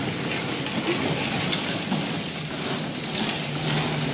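Plastic wheels of small pedal tractors rolling over a concrete floor, a steady rolling noise.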